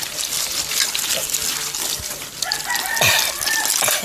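A rooster crowing, one drawn-out call starting about two and a half seconds in, with two sharp knocks during it. Under it is the soft sloshing of chopped taro stalks being rubbed in water in a metal bowl.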